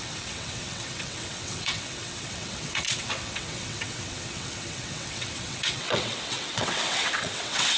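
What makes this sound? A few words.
wood fire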